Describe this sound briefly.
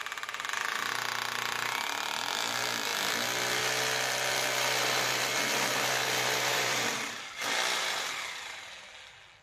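Corded hammer drill boring into a concrete pillar, the motor running steadily with rapid hammering.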